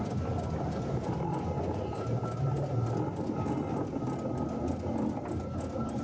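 Steam traction engine running past at close range: a steady mechanical clatter from its motion and gearing, with regular light beats.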